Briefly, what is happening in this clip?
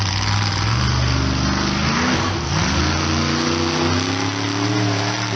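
Monster truck's engine revving hard.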